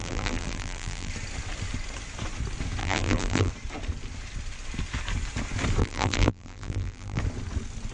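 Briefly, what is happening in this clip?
Wind buffeting an action camera's microphone while a Santa Cruz Blur cross-country mountain bike rattles and clicks over dirt and rocks at speed downhill.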